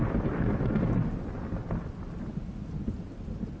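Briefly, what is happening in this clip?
A thunderclap with rain.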